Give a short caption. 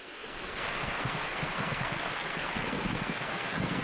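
Clear forest stream running steadily over rocks.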